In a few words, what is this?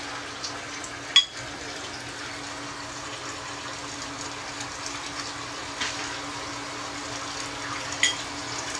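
stirring pot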